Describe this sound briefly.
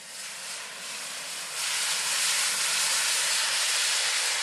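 Jet engines of a Citilink Airbus A320 rolling on a wet runway after landing.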